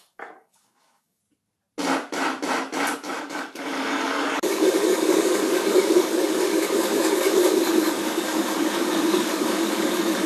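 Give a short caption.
Countertop blender with a stainless steel jar blending a liquid seasoning sauce.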